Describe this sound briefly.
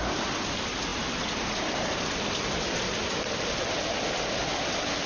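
Steady rain falling.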